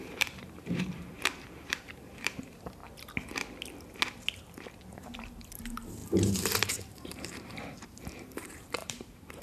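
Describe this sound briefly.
Close-miked eating sounds: biting into and chewing a large strawberry and chocolate cream cake, with frequent sharp wet mouth clicks and smacks.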